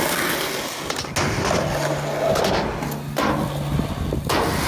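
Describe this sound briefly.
Skateboard wheels rolling on concrete, with many sharp clacks and slams of the board striking the ground and ramp, one after another.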